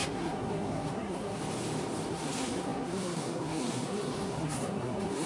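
Short, soft wiping strokes of a hand rubbing across a board surface, erasing marker annotations.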